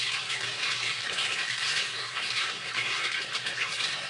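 Water gushing steadily from a bell siphon's PVC drain elbow into the plastic barrel below: the siphon is primed and draining at full flow. A low steady hum runs underneath.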